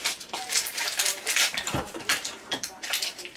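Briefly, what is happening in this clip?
Small plastic toys and objects being handled on a table.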